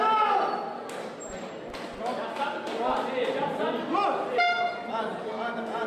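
Untranscribed voices talking and calling out in a large hall, with a few sharp thuds. A short buzzing horn sounds about four and a half seconds in, the signal starting the second round of an MMA bout.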